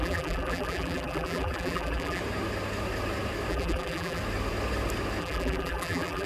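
Steady low motor hum, even throughout, with a few faint soft ticks of the fabric strip being handled.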